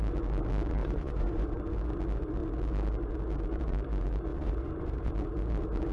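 Steady rumble of wind and road noise on a moving camera's microphone, with a continuous low hum and no distinct events.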